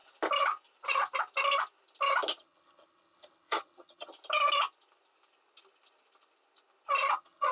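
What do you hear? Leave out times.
Metal utensil clinking and scraping in a small bowl.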